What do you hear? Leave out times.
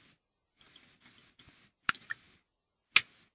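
Near-quiet room tone with a few short, sharp clicks.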